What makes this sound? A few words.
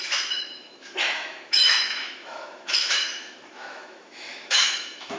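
dumbbells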